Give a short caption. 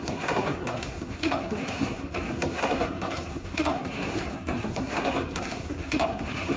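Automatic power-plug assembly line running: a steady low hum under rapid mechanical clicking and clattering from its conveyor fixtures and stations.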